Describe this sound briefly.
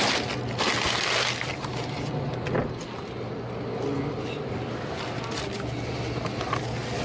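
Plastic bags and packaging crinkling and rustling as gloved hands dig through trash in a dumpster, in two spells of louder crackling early and late, with scattered knocks. A steady low hum runs underneath.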